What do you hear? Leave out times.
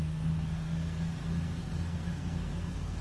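Diesel engines of an East Midlands Railway Class 222 Meridian diesel multiple unit.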